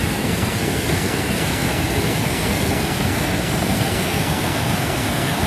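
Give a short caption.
Gardon river in flood after heavy storms, its muddy water rushing over a rock weir and fish pass. A steady, unbroken white-water rush.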